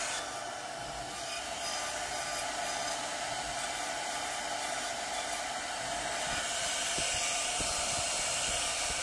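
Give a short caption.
Handheld electric power tool running continuously as it works along a large timber beam: a steady high motor whine over a rushing noise.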